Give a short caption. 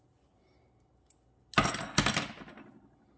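Two sharp metallic clinks close together with a brief ring, from a freshly cut copper rod and a tubing cutter being handled on a workbench.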